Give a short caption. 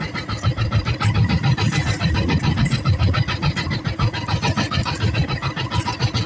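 Small outrigger boat's engine running steadily, with a fast, even chugging.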